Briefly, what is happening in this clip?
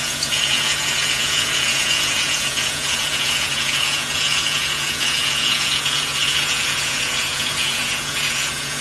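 Electric toothbrush running with a steady buzz while its brush head is held against a parrot's head feathers.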